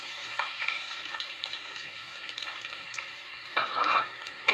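Sliced onions sizzling in hot oil in a metal pot, with a steady hiss and scattered small crackles. A slotted metal spoon stirring them scrapes against the pot twice near the end, louder than the sizzle.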